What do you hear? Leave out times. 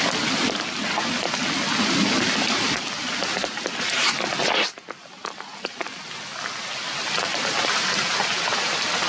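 Steady rain falling on wet ground and puddles.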